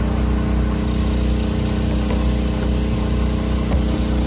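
A small engine or motor runs at a steady hum. A single sharp click sounds about four seconds in.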